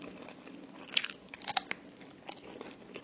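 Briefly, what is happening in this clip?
Close-miked eating: a person biting and chewing chicken feet tossed in chili dip with rice and crispy fluffy catfish, with many sharp, irregular crunches and clicks throughout.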